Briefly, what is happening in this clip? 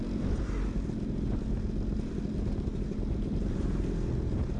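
Vespa PX 150's single-cylinder two-stroke engine running through a DRC Victory Racing aftermarket exhaust while riding.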